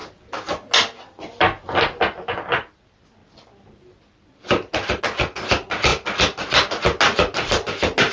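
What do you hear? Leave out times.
A deck of oracle cards being shuffled overhand by hand: a quick run of light card-on-card clicks and slaps.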